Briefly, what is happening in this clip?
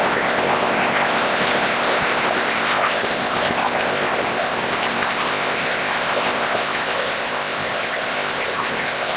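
Small forest creek running over rocks and little cascades: a steady rush of water.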